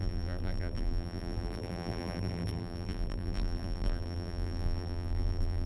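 HMMWV diesel engine running steadily under heavy wind noise on the microphone, with faint voices and a few sharp clicks mixed in.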